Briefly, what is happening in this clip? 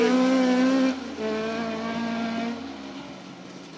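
Mk2 Ford Escort rally car's engine held at high revs as the car drives away.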